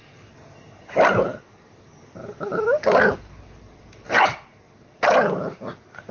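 Miniature pinscher barking fiercely in short bursts, about five times, at a hand teasing it.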